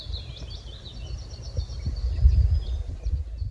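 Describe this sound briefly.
A bird singing a rapid run of high chirping notes over a low rumble.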